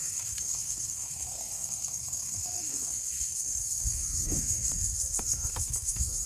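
A steady, high-pitched insect chorus with a fast pulsing trill. A low rumble joins about four seconds in, with a few faint clicks.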